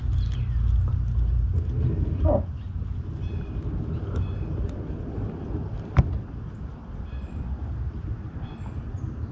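Small birds chirping faintly in short, repeated calls over a low rumble that drops away about two and a half seconds in. A single sharp click comes from the spinning reel about six seconds in.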